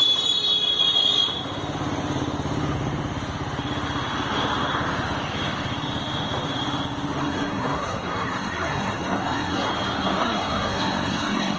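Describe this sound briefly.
Street traffic noise with motorbikes and other vehicles running steadily.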